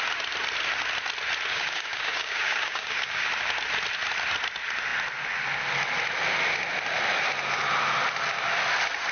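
Model train rolling along the track: a steady fine rattling clatter of wheels on the rails as the passenger coaches pass close by, a little louder in the second half.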